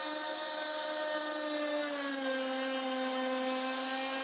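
A handheld wood router mounted as the spindle of a CNC machine runs at high speed with a steady whine while cutting through a wooden board. Its pitch drops slightly about two seconds in.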